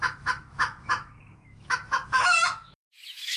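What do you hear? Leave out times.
A run of different animal sounds with short gaps between them.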